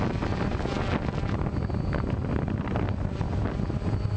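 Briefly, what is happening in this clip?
DJI Phantom quadcopter's motors and propellers buzzing steadily, recorded by the camera on board, with wind rushing over the microphone.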